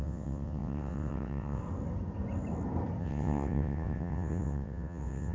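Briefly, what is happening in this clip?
Outdoor ambience dominated by wind rumbling on the phone microphone.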